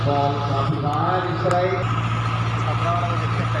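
A steady low mechanical drone, like an idling engine, with voices calling out over it in the first two seconds.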